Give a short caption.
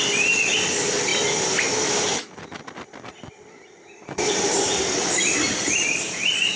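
Rainforest dawn chorus.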